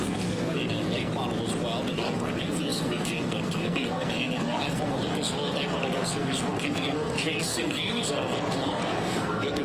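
Dirt late model race cars' V8 engines running around the track at a steady pace, with indistinct voices over them.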